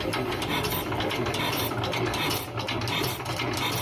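Small single-cylinder dompeng diesel engine being turned over with its hand crank, a rapid, uneven mechanical clicking and clatter. It is cranked with the injector fuel line loosened to bleed air from the fuel system, the step before a first start.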